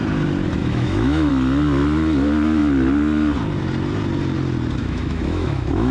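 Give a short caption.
KTM motocross bike engine ridden hard and heard close up from the bike itself.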